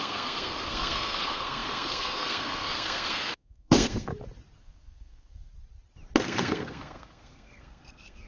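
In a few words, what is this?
pressure cooker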